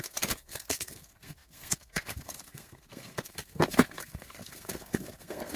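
Plastic courier wrapping being torn open and pulled off a cardboard box, in irregular rips and crinkles.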